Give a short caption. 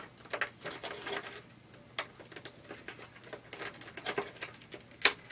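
Irregular small clicks, taps and rustles as a diecast model airliner and its plastic packaging are handled.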